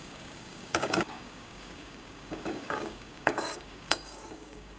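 Metal ladle scraping fried garlic cloves out of a kadai and tipping them into a steel bowl: a few short scrapes and knocks of metal on metal, about a second in and again between three and four seconds, over a faint steady sizzle of hot oil.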